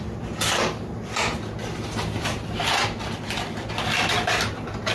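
A Stihl saw chain being pulled out of its small cardboard box: scattered light rustles and clicks of cardboard and chain links being handled.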